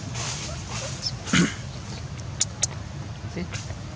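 A macaque gives one short, loud call about one and a half seconds in, over a steady low background rumble; two brief sharp clicks follow a second later.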